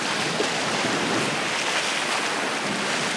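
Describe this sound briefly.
Wind buffeting the microphone over the wash of waves.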